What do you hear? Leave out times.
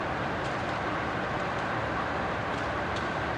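Conrail diesel locomotives running as they move slowly past: a steady noise with a few faint clicks.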